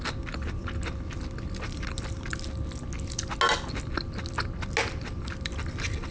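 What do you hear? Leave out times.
Close-miked chewing of a mouthful of black bean sauce fried rice, with small crunches and wet mouth clicks.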